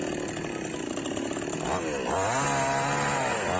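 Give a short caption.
Small two-stroke petrol chainsaw cutting through wood logs. Its engine pitch drops sharply several times as the chain bogs down in the cut and climbs back each time.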